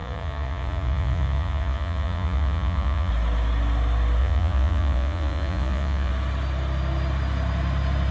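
Diesel engine of a single-car JR KiHa 120 railcar idling at the platform: a steady low drone that grows louder about half a second in.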